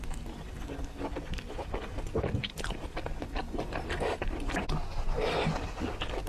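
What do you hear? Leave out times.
Close-miked chewing and biting of fried dough sticks soaked in soy milk: a steady run of small wet mouth clicks and smacks.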